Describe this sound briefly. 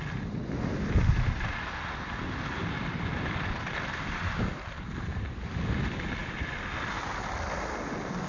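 Wind rushing and buffeting on an action-camera microphone during a ski descent, with the hiss of skis sliding over snow.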